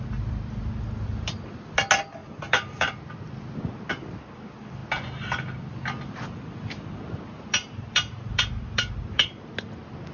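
Aluminium rails of an IntegraRack IR30 solar ground-mount rack clinking and knocking against each other and the frame as a rail is handled and set in place, about a dozen sharp ringing knocks at uneven intervals.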